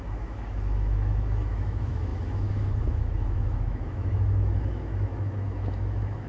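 Kitten purring close to the microphone, a low rumble that swells and eases while she is stroked.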